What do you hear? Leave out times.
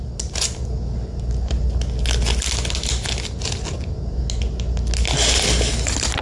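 Plastic bag of gummy candy being pulled and torn open, the wrapper crinkling and tearing in several bursts.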